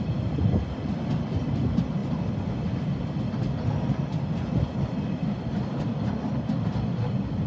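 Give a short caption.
Empty log wagons of a freight train rolling past, a steady rumble of steel wheels on the rails.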